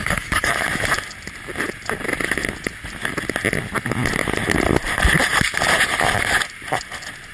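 Footsteps crunching and rustling through dry fallen leaves and brush, fast and irregular, stopping about six and a half seconds in.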